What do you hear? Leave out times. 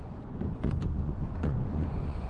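Wind rumbling on the microphone of a kayak on open water, with a few scattered clicks and knocks.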